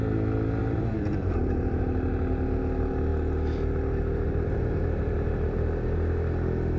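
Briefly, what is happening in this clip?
The single-cylinder 125cc engine of an X-Pro Vader (a Honda Grom clone) motorcycle revving under hard acceleration. Its pitch climbs and drops back several times as it is shifted up through the gears.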